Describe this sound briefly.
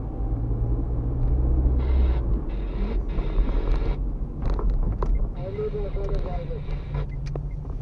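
A car driving, heard from inside the cabin: a steady low rumble of engine and tyres, with short knocks from the road surface scattered through.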